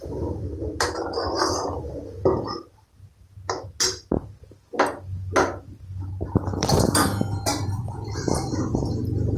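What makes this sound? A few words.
frying food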